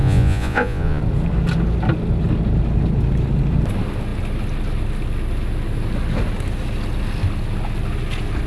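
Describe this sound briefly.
Low rumble of a small fishing boat at sea, with wind on the microphone. A few sharp knocks sound on board.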